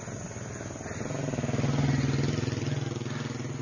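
A motor vehicle's engine passing close by: its hum grows louder about one and a half seconds in, then fades away toward the end, over a steady hiss.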